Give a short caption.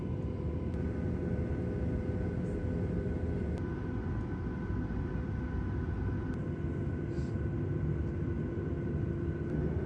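Cabin noise of a Boeing 737-800 on the ground with its CFM56 engines running at idle: a steady, loud drone with a deep rumble and a few held hum tones.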